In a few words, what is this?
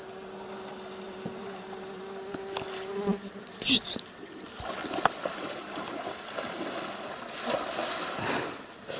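insect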